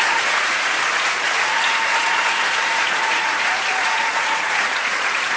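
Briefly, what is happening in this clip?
Theatre audience applauding, the clapping slowly dying down.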